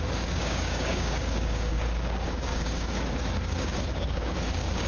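Park ride-on miniature train running steadily through a corrugated metal tunnel, heard from a passenger car: a continuous rumble with a deep low drone and a faint steady whine.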